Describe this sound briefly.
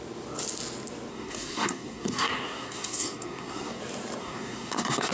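Dried crickets rustling and clicking as they are handled and tipped out into a hand.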